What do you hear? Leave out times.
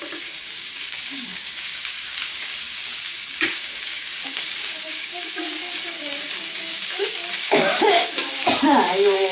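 Chopped okra (bhindi) frying in a metal pan on a gas stove, with a steady sizzle that grows louder.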